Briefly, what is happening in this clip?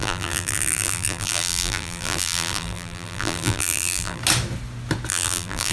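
Black cardstock being handled, folded and pressed flat: scattered rustles and sharp taps.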